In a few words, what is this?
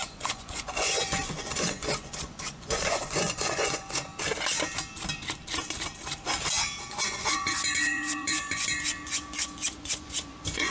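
brush scrubbing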